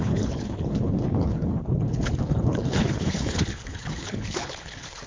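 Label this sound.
fish splashing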